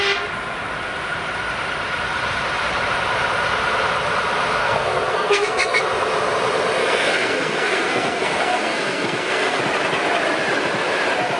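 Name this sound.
electric train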